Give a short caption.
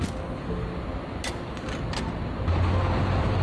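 Mechanical ratcheting clicks.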